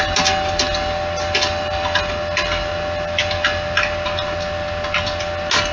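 Computer keyboard typing: irregularly spaced single keystroke clicks, with a sharper click at the very end, over a faint steady hum.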